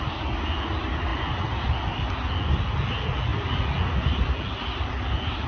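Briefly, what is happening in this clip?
Steady rumble of heavy rain and wind outdoors over floodwater.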